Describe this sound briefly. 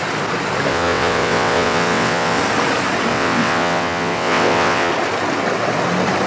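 Land Rover Defender 90 P300's turbocharged four-cylinder petrol engine pulling at low speed as the SUV wades through a deep muddy rut. Water and mud slosh and splash around the wheels. The engine note rises and falls a few times under throttle.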